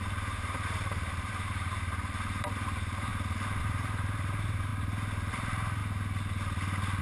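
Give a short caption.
Dirt bike engine running steadily at low revs.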